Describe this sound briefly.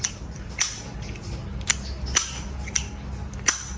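Zippo lighter being handled, its hinged metal lid snapped open and shut about a dozen times in sharp clicks at uneven intervals, several in quick pairs.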